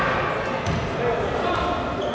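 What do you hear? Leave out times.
Basketball game in a gym: a ball dribbled and bouncing on the hardwood floor amid players' and spectators' voices, echoing in the large hall.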